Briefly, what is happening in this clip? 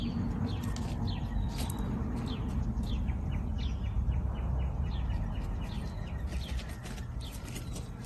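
Outdoor yard ambience: many short bird chirps over a low steady rumble, with scattered light clicks and crunches from goats stepping and grazing on gravel.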